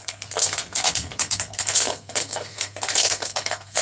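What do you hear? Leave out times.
Plastic wrapping on a pack of LEGO City road plates crinkling and crackling as it is handled and peeled open by hand.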